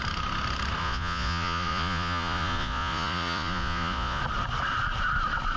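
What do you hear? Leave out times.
A 14 hp rental kart engine running steadily, its note rising and falling a little.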